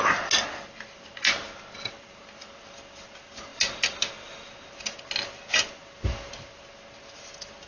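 Hard plastic model kit parts clicking and knocking as they are lifted off, set down on a rubber mat and fitted together by hand: scattered sharp clicks, with one duller thud about six seconds in.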